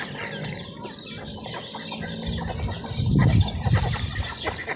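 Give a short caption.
A flock of domestic ducks calling softly as they forage, with many small clicks and scuffles from bills and feet in mud and grass.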